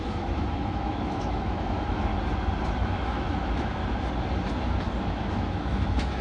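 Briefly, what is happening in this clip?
Kinkisharyo P3010 light rail vehicle running along the track, heard from the front of the car.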